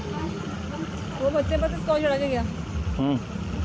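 A person's voice, with wavering voiced sounds in the middle and a short loud 'hmm' near the end, over a steady low rumble.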